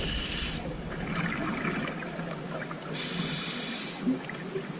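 Scuba diver breathing on a regulator, recorded underwater through the camera housing: two hissing inhalations about three seconds apart, with faint bubbling between them.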